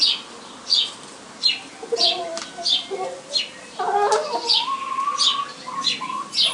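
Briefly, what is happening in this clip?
Hens clucking and calling in irregular bouts, with a quick run of clucks and some longer drawn-out calls.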